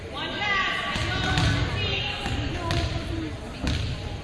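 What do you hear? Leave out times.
Volleyball rally in a gym: voices calling, thuds of the ball being struck and hitting the floor.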